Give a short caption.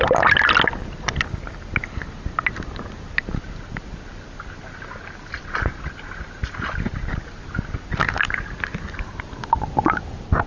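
Water gurgling and sloshing around a camera held in a shallow stream, with scattered clicks and knocks.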